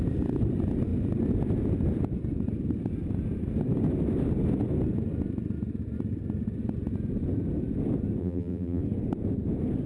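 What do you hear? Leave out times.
Single-cylinder four-stroke ATV engine running steadily while the quad rides over a rocky trail, with the rattle and clatter of the machine bouncing over stones.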